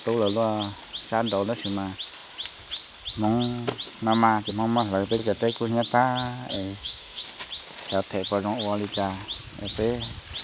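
People talking in a relaxed conversation, with a pause of about a second early on, over high-pitched chirping that repeats about three times a second from a bird or insect.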